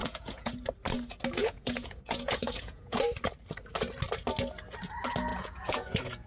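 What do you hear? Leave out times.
Live fish flapping in a wide metal bowl, their bodies and tails slapping the metal in a quick, irregular run of sharp knocks, each with a short ring.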